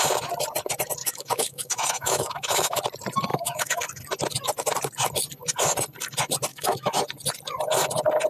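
Close-miked eating sounds: irregular wet clicks, smacks and short scrapes of food being chewed and handled.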